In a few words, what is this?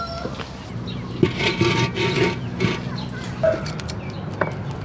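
rooster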